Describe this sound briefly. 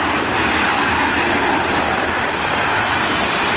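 Jet engines of a McDonnell Douglas MD-80-series airliner spooling up.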